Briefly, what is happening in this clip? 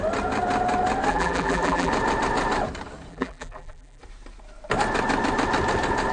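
Electric sewing machine stitching a seam in three runs.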